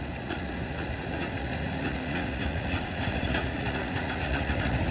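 Heavy truck diesel engine running under load with a steady low rumble as the heavy-haul rig and its multi-axle trailer move off slowly, getting gradually louder toward the end.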